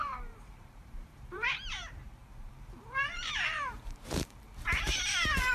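Ginger cat meowing four times, each call rising and falling in pitch, the last one the longest. A short thump comes between the third and fourth meows.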